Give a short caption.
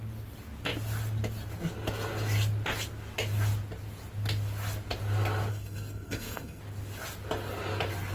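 Hands rubbing and patting post-shave balm into the face and neck: faint rubbing of skin on skin with scattered soft slaps and clicks, over a low steady hum.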